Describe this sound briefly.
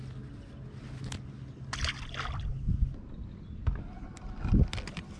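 Lake water lapping against a small fishing boat's hull.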